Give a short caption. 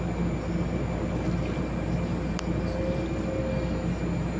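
Solaris Urbino 18 III articulated city bus standing still with its drive and on-board systems running, heard from inside near the front: a steady hum with several constant tones.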